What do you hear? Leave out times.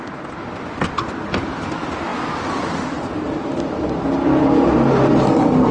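Street traffic.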